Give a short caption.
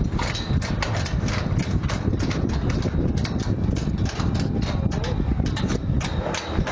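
Construction-site work on steel pipe scaffolding: frequent, irregular metal clanks and taps over a steady low engine rumble.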